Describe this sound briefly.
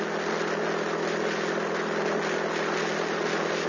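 Yamaha XTZ125's single-cylinder four-stroke engine running at a steady cruising speed, its note unchanging, over wind and road noise.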